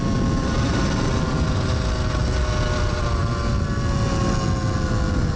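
Dirt bike engine running at a steady cruise, its pitch sinking slowly as the revs ease off, over heavy wind rumble on the rider's camera.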